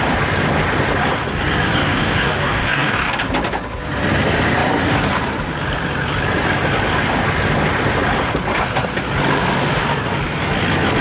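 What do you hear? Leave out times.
Toyota LandCruiser 70-series 4WD engine running and working under load as the vehicle tries to climb a high rock step, struggling for traction. A few sharp knocks are heard.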